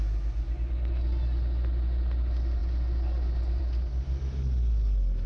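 Steady low rumble of a Ford Transit motorhome driving on a wet road, heard from inside the cab: engine and road noise with a light tyre hiss.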